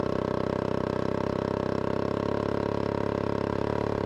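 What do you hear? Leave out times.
Yamaha Badger 80 ATV's small single-cylinder four-stroke engine running steadily under way, heard close up from a camera mounted on the machine.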